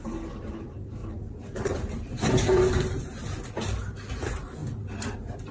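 Rustling and knocking of a plastic-wrapped pack of pet pads as a golden retriever grabs it and carries it off, loudest in a short burst about one and a half to two and a half seconds in.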